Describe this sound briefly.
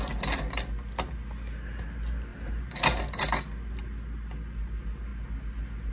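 Small metal clicks and knocks as a lock cylinder is fitted and clamped into a lockpicking bench vise.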